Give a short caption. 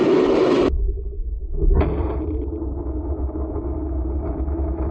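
Flow Mach 200 waterjet's high-pressure stream firing down into its water-filled tank and blasting through a submerged watermelon, a loud steady hiss.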